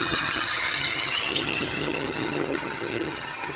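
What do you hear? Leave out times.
1/10-scale radio-controlled trucks crawling over dirt: a steady truck-engine-like running sound from the scale vehicles.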